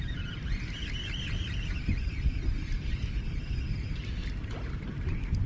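Water lapping around a bass boat's hull, heard as a steady low rumble, with faint higher chirping above it and no single loud event.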